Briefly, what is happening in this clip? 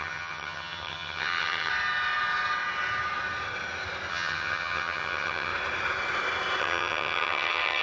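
Model diesel locomotive sound system blowing a multi-chime air horn: short chords early on.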